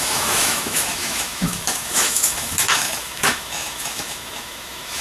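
A person sitting down on a bed: rustling of clothes and bedding, then several short clicks and knocks from handling things, the sharpest about three seconds in.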